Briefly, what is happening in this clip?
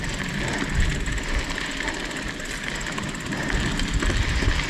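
Mountain bike on the move along a dirt road: a steady hiss and crunch of the tyres over the surface, with wind buffeting the microphone in irregular low thumps and faint rattling clicks from the bike.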